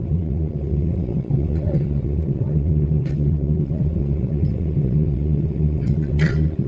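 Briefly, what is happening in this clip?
Steady low machinery rumble on a construction site, with scattered sharp metal clanks and clinks of steel scaffold tubes and couplers being handled during dismantling.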